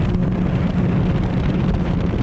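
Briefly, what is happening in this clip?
Jet ski engine running at speed with water and wind rushing past.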